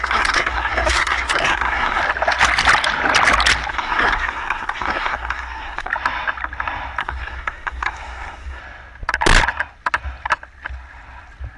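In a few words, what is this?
water splashing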